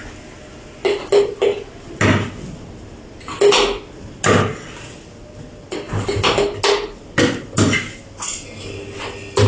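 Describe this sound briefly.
A spoon clinking and scraping against small glass jars as chopped green garlic is packed in.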